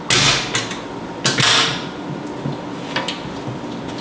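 Sheet-metal control-cabinet door of a Fadal CNC mill being closed: two loud bangs about a second apart, each ringing briefly, followed by a few lighter clicks.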